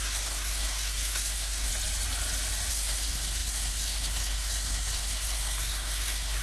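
Food frying in a pan, a steady sizzle with no breaks.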